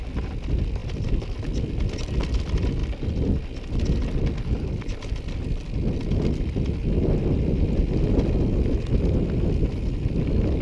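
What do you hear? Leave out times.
Mountain bike descending a rough track: tyres rumbling over the ground and the bike rattling, with wind buffeting the microphone.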